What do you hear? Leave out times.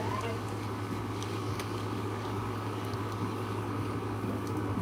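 Steady rain falling during a thunderstorm, an even hiss with a few faint ticks, over a constant low hum. No thunder rolls.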